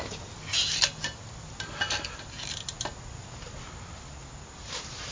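Sharp metal clinks and clanks as a heavy steel bar is set down and shifted on aluminium parts held in locking C-clamps. Several knocks come in the first three seconds, with a lighter one near the end.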